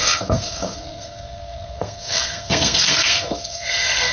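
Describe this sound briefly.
Scattered light taps, clicks and rustles of cardstock and a dragonfly cutting die being handled and laid on a clear acrylic cutting plate.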